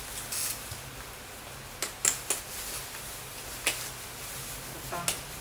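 Snap buttons on a padded coat clicking open one after another, about five short sharp clicks over a few seconds, over a low steady hum.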